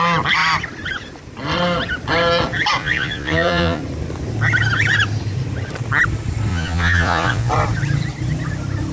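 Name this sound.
goose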